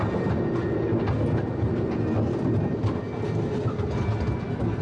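Train running along its track, with repeated clicking from the wheels over the rails over a steady rumble.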